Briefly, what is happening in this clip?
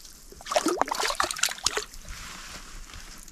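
Water sloshing and splashing in irregular bursts.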